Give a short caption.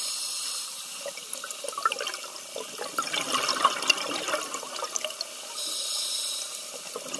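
Scuba diver breathing through a regulator underwater: a short hiss on each inhale.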